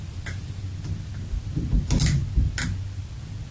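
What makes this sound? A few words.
metal parts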